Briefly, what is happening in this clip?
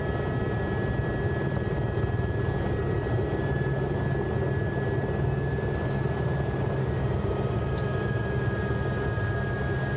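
Helicopter turbine engine and rotor running steadily on the ground after landing, heard from inside the cabin: a steady high turbine whine over a dense low drone.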